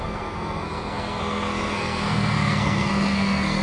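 An airliner's engines running as it passes, the noise swelling over the first two and a half seconds and then holding steady, with a low hum beneath.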